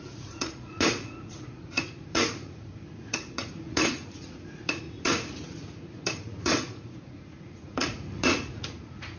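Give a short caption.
Hammer tapping along the metal edge of an Isuzu truck radiator's top tank.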